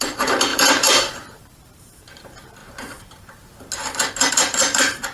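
Rapid metallic clicking and clinking as square-section steel brackets are test-fitted to a steel frame. It comes in two runs, one near the start and one from about three and a half seconds in, with a pause between.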